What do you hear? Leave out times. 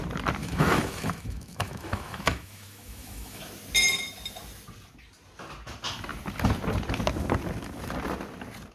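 Rustling of a plastic sack of dry dog food as kibble is scooped out by hand, with several short knocks and clicks among it.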